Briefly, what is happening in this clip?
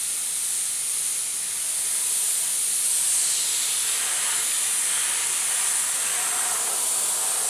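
Badger Renegade Velocity R1V airbrush with a fine-line air cap spraying paint: a steady hiss of compressed air from the nozzle while fine lines are sprayed.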